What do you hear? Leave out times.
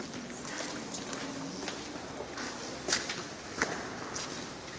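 Footsteps on a stone floor with irregular sharp clicks and knocks.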